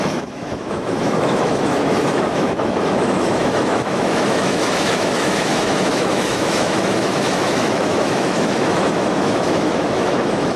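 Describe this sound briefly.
An Oigawa Railway train running along the track: a steady rumble of wheels on rail.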